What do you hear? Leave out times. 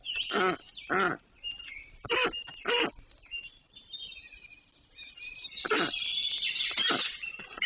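Black storks calling at the nest.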